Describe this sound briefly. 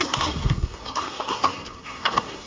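Steel truck frame rails being handled and worked at by hand: irregular metal clicking, scraping and rattling, with a few dull thumps.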